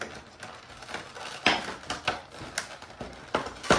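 Clear plastic packaging being handled and pulled open: several sharp plastic clicks and crackles over a light rustle, the loudest near the end.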